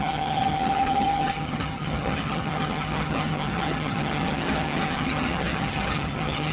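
Double-headed steam locomotives, a Great Western Mogul and a Manor, working hard as they pull a train away, with a dense clatter of exhaust beats and rail noise. A single steady whistle blast sounds about half a second in and lasts a little over a second.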